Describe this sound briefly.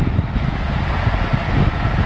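Converted micro-bus motorhome driving at highway speed: a loud, steady low rumble of road and wind noise as it passes trucks.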